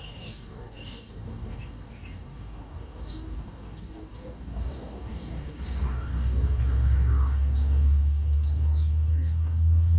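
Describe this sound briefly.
Birds chirping all through, many short high calls, several of them quick falling notes.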